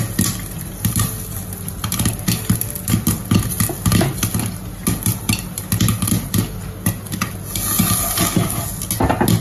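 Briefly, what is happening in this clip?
Corn kernels popping in hot oil in a pan covered with a glass lid: a dense, irregular stream of sharp pops.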